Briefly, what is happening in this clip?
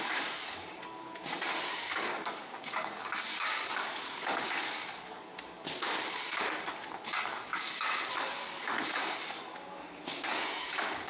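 Automatic pneumatic shell-closing machine for tooth-powder containers running in its cycle.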